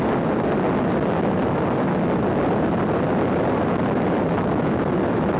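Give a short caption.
Mooney M20C's four-cylinder Lycoming engine and propeller running steadily in cruise at about 100 mph, mixed with loud wind rush on the microphone.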